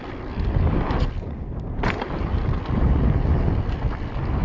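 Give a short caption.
Mountain bike ridden along a packed-dirt trail: steady tyre and wind noise on the microphone, broken by frequent sharp knocks and rattles as the bike goes over bumps.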